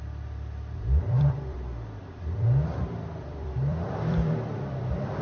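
2016 Maserati Ghibli SQ4's twin-turbo V6 with its stock exhaust in Sport mode, free-revved in Park from inside the cabin: the engine is blipped about four times, each rev climbing and falling back to a rumbling idle.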